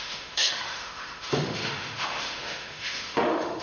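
Knocks and clatter of household objects being handled: a sharp knock about half a second in, a duller thump around a second and a half, and another sharp knock a little after three seconds.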